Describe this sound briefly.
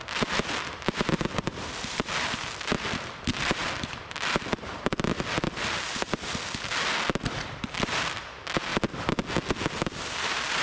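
Fireworks display: rapid, near-continuous bangs of aerial shells being launched and bursting, mixed with crackle.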